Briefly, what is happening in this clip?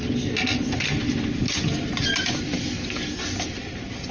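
Cabin door being unlocked and opened: a cluster of sharp clicks and rattles from the lock, latch and handle.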